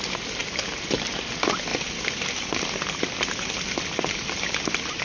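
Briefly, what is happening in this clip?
Rain falling: a steady hiss with many separate drops striking close by at irregular moments, some much louder than the rest.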